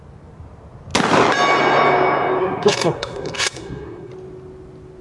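A 12-gauge Ithaca Model 37 pump shotgun fires a slug once, about a second in, and a steel gong rings on after the hit and slowly fades. Around three seconds in come a few sharp clacks as the pump slide is worked back and forward.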